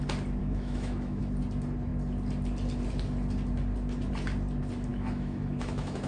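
Young sun conures bathing in a shallow plastic tray of water, flapping their wings and splashing in short flurries, more of them near the end. A steady low hum runs underneath.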